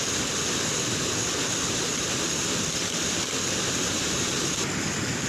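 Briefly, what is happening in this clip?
Steady night chorus of crickets and other insects, a high continuous trill over a low hiss, with a couple of single sharp pops from the campfire.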